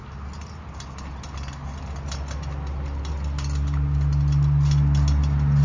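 A Doberman puppy chewing raw meat from a stainless steel bowl, with sharp clicks and metallic clinks of teeth and meat against the bowl. A low steady hum grows louder from about a second in and is the loudest sound near the end.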